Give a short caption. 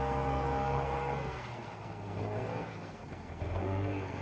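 1969 Ski-Doo Olympique 320cc single-cylinder two-stroke engine running steadily on the throttle.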